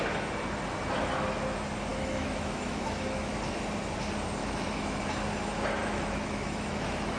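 Steady background noise, a hiss and rumble with a low steady hum, broken by a few faint clicks.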